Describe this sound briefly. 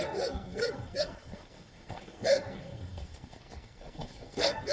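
A dog barking faintly.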